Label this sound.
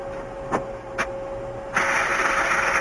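welder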